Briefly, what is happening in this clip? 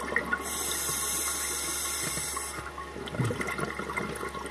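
Scuba diver's regulator breathing underwater.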